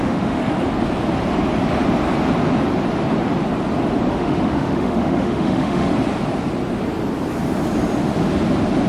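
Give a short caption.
Steady rushing noise of wind on the microphone and sea wash, with no distinct events.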